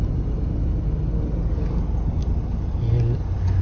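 Car engine running, heard from inside the cabin as a steady low rumble.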